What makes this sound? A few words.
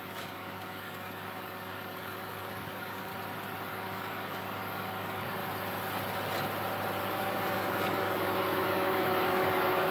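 tractor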